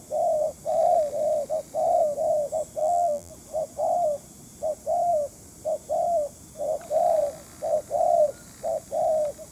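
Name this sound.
dove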